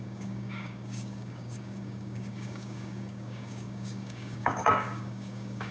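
Rubber spatula scraping batter out of a mixing bowl onto a waffle iron: faint scrapes and light ticks, then two sharp knocks close together about four and a half seconds in, over a low steady hum.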